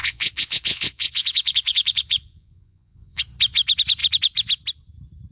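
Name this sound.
bulbul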